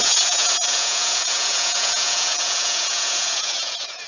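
Belt sander running with a steady whine, its belt grinding over cured Bondo body filler on a vinyl dashboard. Near the end it winds down and the sound fades away.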